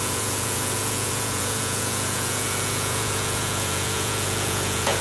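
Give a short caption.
Canning three-phase industrial polisher running.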